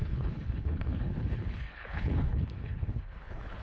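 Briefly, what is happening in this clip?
Wind gusting on the microphone, a rumbling noise that rises and falls.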